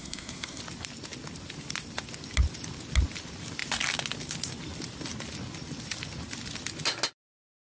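Crackly food-handling sound with many small clicks, and two heavy knocks a little past the middle as eggs are cracked into a frying pan of noodles. The sound cuts off suddenly about half a second before the end.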